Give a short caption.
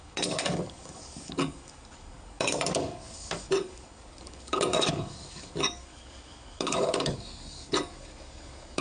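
Hand-operated rivnut installation tool being worked to set a rivnut in thin sheet metal.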